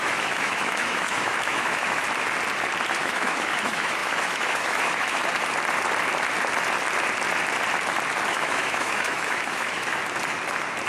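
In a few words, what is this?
audience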